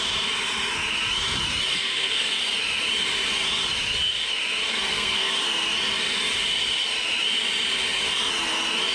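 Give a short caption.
EGO POWER+ 650 CFM battery-powered handheld leaf blower running at full throttle, a steady high fan whine, with the turbo button pressed in short surges; a lower tone in it dips briefly again and again.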